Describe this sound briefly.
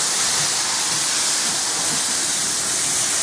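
SECR C class steam locomotive No. 592 pulling away, steam hissing from its open cylinder drain cocks.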